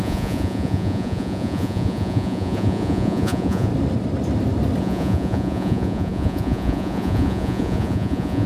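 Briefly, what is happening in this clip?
Airliner cabin noise.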